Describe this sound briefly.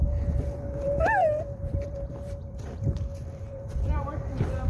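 Footsteps and the rustle and knocks of a phone carried against fleece clothing, with a faint steady tone through most of it and short high child's calls.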